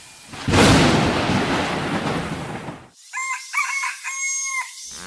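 A loud rumbling noise burst that starts about half a second in and fades away over two seconds, then a rooster crowing in four linked notes, then a low call sliding in pitch near the end.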